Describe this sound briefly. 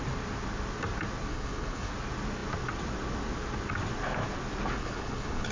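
A dozen or so faint, irregularly spaced clicks of a computer keyboard and mouse being used.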